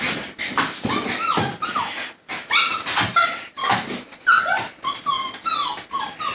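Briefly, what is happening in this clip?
Two Chinese Crested puppies play-fighting.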